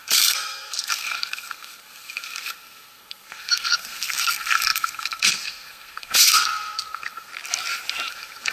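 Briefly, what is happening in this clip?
Flock of geese honking overhead.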